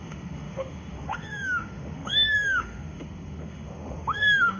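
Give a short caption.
Young kitten mewing repeatedly.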